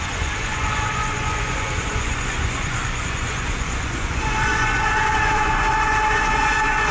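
Approaching train: a low rumble that grows steadily louder, then the train horn sounding from about four and a half seconds in, held and getting louder as it nears.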